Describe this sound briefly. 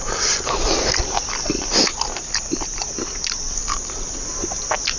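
Close-up chewing and lip-smacking of roasted chicken and rice eaten by hand, with crunching on bone and many irregular wet clicks.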